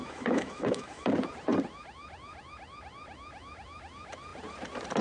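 A metal-framed garden chair knocking and creaking five times in quick succession in the first two seconds as someone climbs onto it, with one more knock near the end. Behind it, a faint car alarm warbles in a steady repeating up-and-down pattern.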